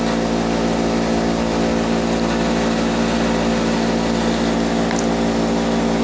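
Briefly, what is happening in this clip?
Steady low electrical hum with an even buzz of many steady tones, the background noise of the recording setup, with a few faint clicks scattered through it.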